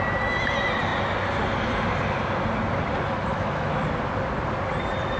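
A horse whinnying once near the start, a high held call lasting about half a second, over a steady hiss. A shorter high tone comes near the end.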